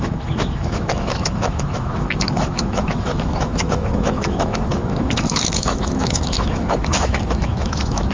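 Close-up mouth sounds of chewing raw shrimp and fresh leafy greens: wet smacks and small crunches, many short clicks. About five and a half seconds in there is a louder brief rustle and rip as a bunch of fresh herbs is torn apart by hand.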